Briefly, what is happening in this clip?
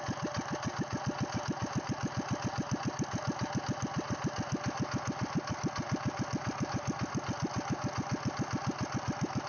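Honda single-cylinder four-stroke small engine idling steadily at an even, unchanging speed, its firing pulses sharp through an open bent exhaust pipe fitted in place of a muffler.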